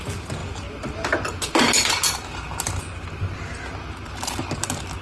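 Plastic ladle stirring pudding mix in a steel pot: small scattered clicks and scrapes, with one louder knock against the pot about two seconds in.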